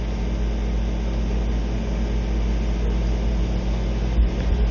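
Steady low hum and hiss of a bowling alley as a bowler makes his approach, with one dull thump a little over four seconds in.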